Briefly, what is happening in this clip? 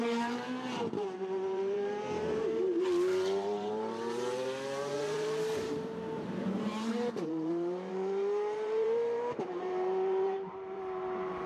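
Ferrari 430 Scuderia's V8 revving hard and accelerating as it drives past, its pitch climbing and falling again and again.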